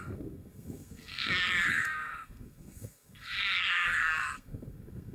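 Puma calling for a mate: loud, drawn-out, gravelly calls about a second long, repeating every two seconds or so.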